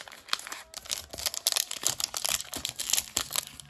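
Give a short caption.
A foil trading-card pack wrapper being torn open and crinkled by hand.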